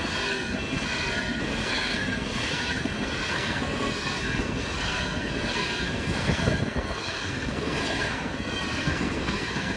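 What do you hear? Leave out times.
Loaded coal hopper cars of a freight train rolling past, their wheels rumbling and clattering on the rails.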